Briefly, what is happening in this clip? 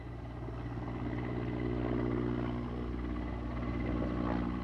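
Firefighting helicopter with a water bucket slung beneath it.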